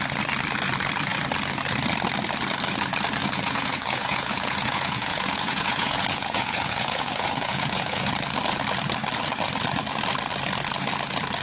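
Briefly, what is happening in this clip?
Supercharged Chevrolet V8 of a front-engine dragster running very loud and steady after firing up, a dense unmuffled exhaust blare.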